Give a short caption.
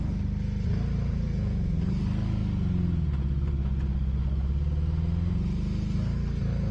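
Ford Ka engine pulling the car up a steep dirt track, its pitch rising and falling again and again as the throttle is worked. The engine has a persistent misfire and lacks power: a new fuel pump did not cure it, and a mechanic suspects a bad ignition coil.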